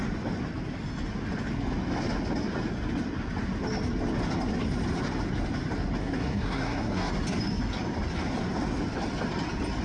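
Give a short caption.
A Juniata Valley Railroad switcher's horn sounds three blasts, long, short, long.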